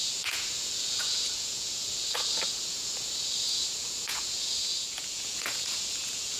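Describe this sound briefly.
Dry wood snapping in about eight sharp cracks as small pieces are broken off a tree trunk by hand.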